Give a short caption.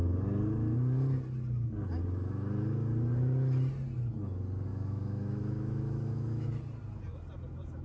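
Subaru WRX's turbocharged flat-four engine heard from inside the cabin while driving.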